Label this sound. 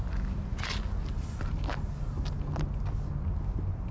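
cat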